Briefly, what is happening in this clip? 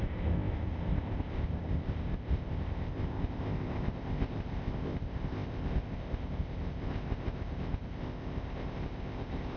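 Steady wind rush buffeting the microphone of a camera on a road bike descending a mountain road at speed, a continuous low rumble.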